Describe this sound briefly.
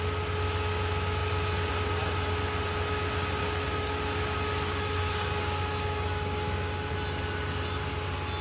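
Kubota ER448 four-row, 48-horsepower diesel combine harvester running under load as its header cuts and feeds in standing rice.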